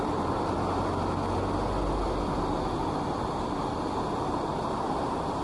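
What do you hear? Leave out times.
Fast-flowing river rushing over shallow rapids, a steady even rushing noise.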